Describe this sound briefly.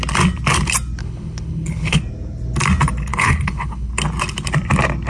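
Irregular metallic clicks and rattles as a cordless drill-driver with a Phillips bit backs two small screws out of the socket inside a metal ceiling-fan light fixture kit.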